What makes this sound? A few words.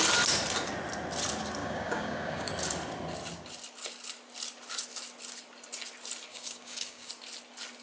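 packaging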